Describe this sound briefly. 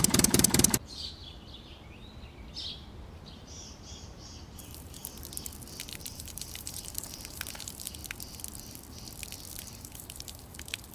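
Birds chirping in the background while wet cement slurry trickles from a toy mixer tank's spout.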